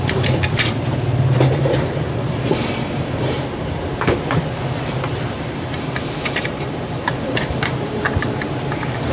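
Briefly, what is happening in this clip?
Clear plastic SJCAM action-camera waterproof housing being handled: scattered light clicks and knocks as it is turned over, set down on the desk and picked up again.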